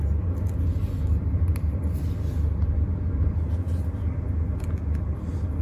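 Steady low background rumble, with a few faint ticks from wires and a plastic terminal block being handled.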